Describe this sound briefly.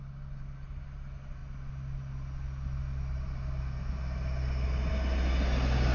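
SA133 diesel railbus passing close by.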